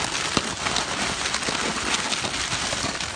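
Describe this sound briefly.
Plastic snack-cake wrappers crinkling and rustling steadily as many macaques grab, handle and tear at the packets.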